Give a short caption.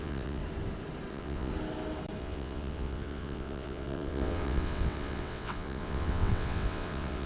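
Steady outdoor rumble with the distant hum of a DJI Mavic Mini drone in flight, its pitch shifting a little now and then.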